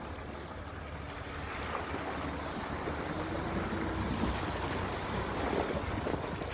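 Land Rover Discovery's front tyre splashing through a muddy puddle, with wind buffeting the side-mounted microphone and a deep rumble underneath. Near the end the tyre rolls onto loose stones, with scattered clicks and crunches.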